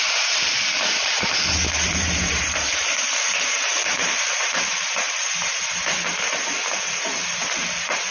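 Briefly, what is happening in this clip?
Chopped vegetables hitting hot oil in a metal wok.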